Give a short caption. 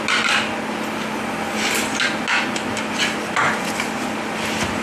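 A handful of faint, sharp clicks and taps as a smartphone is handled and turned over on a hard surface, with a low steady hum underneath.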